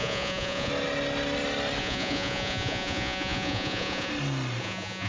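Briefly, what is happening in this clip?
Off-road 4x4's engine under heavy load as it drives through deep bog mud.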